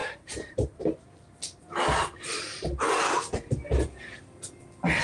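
A man breathing hard during burpees, with three heavy, forceful breaths out, and short light thumps of hands and feet landing on an exercise mat in between.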